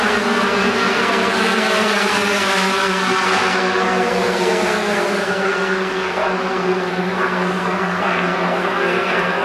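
Racing pickup trucks' engines running at speed on an oval track: a continuous, steady drone of several engines, with the pitch slowly bending up and down as the trucks go by.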